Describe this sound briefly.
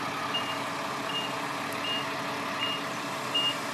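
A dump truck's reversing alarm beeps steadily at an even pace over its diesel engine running.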